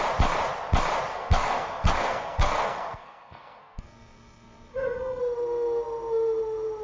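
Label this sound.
gunshots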